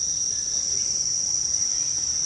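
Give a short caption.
Steady, high-pitched, unbroken chorus of rainforest insects.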